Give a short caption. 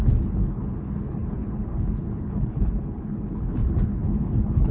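Road and tyre noise inside a moving Tesla electric car's cabin: a steady low rumble with no engine sound, with a few faint clicks.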